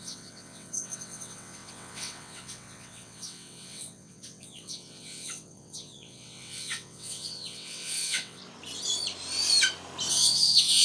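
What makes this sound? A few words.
eagle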